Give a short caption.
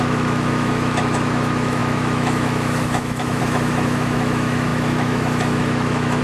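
A pickup truck's engine idling steadily.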